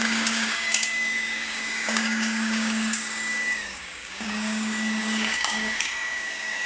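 Makita DCL180Z 18V cordless stick vacuum switched on, its motor humming with a steady high whine. Sharp clicks come as small ball bearings are sucked up the nozzle. Around the middle the motor winds down briefly and then starts again.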